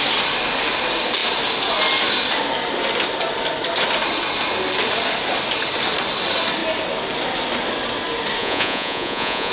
Tool Store, Szczecin, Poland
Inside the tool store.